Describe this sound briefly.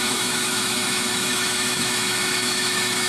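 Vacuum motor of a Seed EZ vacuum seeder running with a steady hum.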